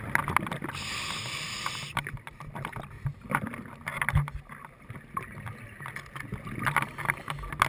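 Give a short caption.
Scuba regulator breathing heard underwater.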